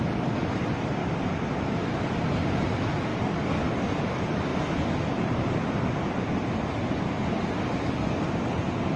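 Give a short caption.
Steady rush of a muddy river in flood, fast water churning past a railed riverside walkway without a break; a flash flood that the onlookers take for the result of a cloudburst upstream.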